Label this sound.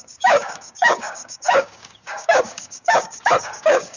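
dog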